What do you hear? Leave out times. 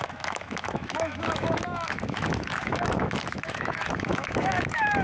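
Scattered clapping from spectators and players, mixed with cheering and calling voices, as a senior football player is honoured.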